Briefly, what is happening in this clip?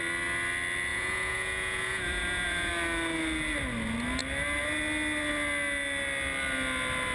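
Honda CBR1000RR inline-four engine running at speed, heard from an onboard camera with steady wind rush.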